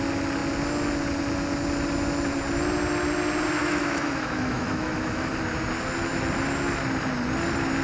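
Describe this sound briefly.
ZMR-250 racing quadcopter's brushless motors and propellers buzzing steadily at cruise, as heard from its onboard camera, with a rush of air. The pitch wavers a little and dips briefly a few times as the throttle is eased.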